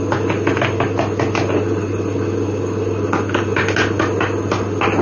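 A stack of thin disposable plastic cups clicking and crackling as a heated screwdriver is worked through their bottoms to melt drainage holes. Small sharp clicks come in two scattered runs, one in the first couple of seconds and another starting about three seconds in.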